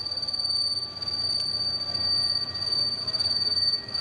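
Button-insert turning tool on a Haas SL10 CNC lathe squealing steadily and high-pitched as it roughs the spinning part. The squeal comes from too slow a feed rate; 0.02 IPR would have been right.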